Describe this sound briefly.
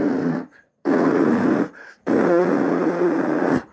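A man blowing hard, straight into a phone's microphone: four long puffs of breath, each longer than the last.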